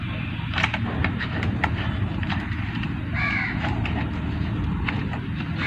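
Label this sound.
crow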